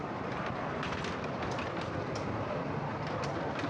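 Open passenger carriages of a 10.25-inch-gauge miniature railway rolling past close by, their wheels rumbling and clicking steadily over the rail joints.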